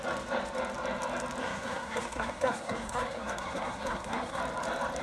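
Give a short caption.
O scale model trains running on the layout track: the rumble of wheels and motors, with a fast steady pulsing clatter.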